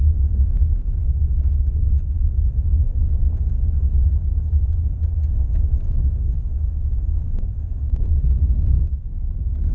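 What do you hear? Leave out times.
Van driving slowly on a gravel dirt road, heard from inside the cab: a steady low drone of engine and tyres.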